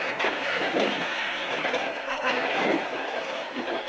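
Ford Escort Mk2 rally car's Pinto four-cylinder engine heard from inside the cabin, running low and uneven under road noise as the car slows for a tight hairpin.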